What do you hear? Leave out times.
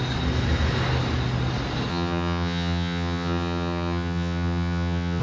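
Engines running with a steady low rumble over outdoor background noise.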